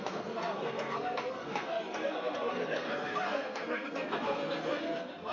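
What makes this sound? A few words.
crowd voices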